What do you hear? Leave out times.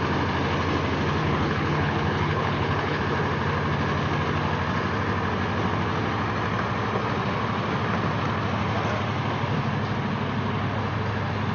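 An engine running steadily at one speed: a low, even drone with a hiss over it.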